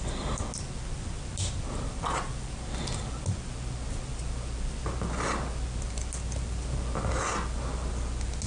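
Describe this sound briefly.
Plastic Lego bricks being handled and pressed together: scattered sharp clicks and taps as pieces are picked up and snapped onto each other.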